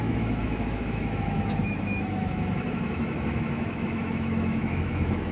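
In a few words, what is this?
van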